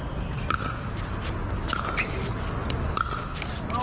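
Pickleball rally: three sharp paddle-on-ball pops about a second and a quarter apart, with fainter clicks and shoe scuffs on the court between them.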